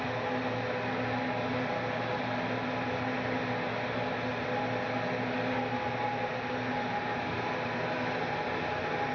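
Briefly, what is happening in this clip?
Electric machinery running steadily: a constant motor whir with a faint, even hum that does not change.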